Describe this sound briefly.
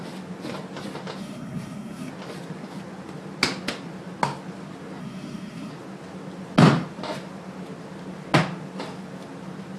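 Hands spiral-wedging a lump of clay on a wooden workbench.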